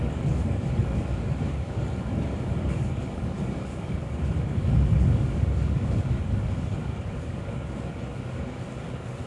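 Thunder rumbling low and long, swelling again about four and a half seconds in and then fading away toward the end.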